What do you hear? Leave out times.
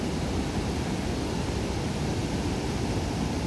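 Ocean surf on a sandy beach: a steady, even rushing noise with no separate wave crashes standing out.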